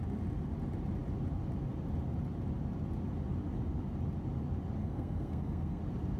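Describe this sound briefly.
Steady low rumble of an Airbus A320's jet engines at climb power, mixed with rushing airflow, heard from inside the passenger cabin just after takeoff.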